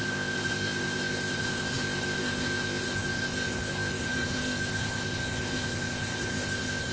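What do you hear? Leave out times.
Steady electrical mains hum with hiss and a thin, high steady whine.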